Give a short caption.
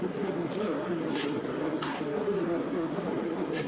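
Shop machinery running steadily: a gas forge burning and a metal-cutting bandsaw cutting steel hammer stock.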